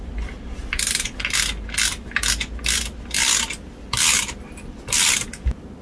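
Hand socket ratchet clicking through about eight short strokes as it turns a nut on a Ford Consul gearbox's selector lever housing, then a single knock.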